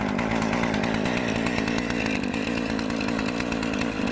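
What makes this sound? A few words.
chainsaw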